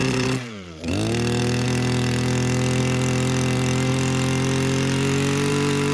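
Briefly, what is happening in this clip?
Echo 26 cc two-stroke brush cutter engine running.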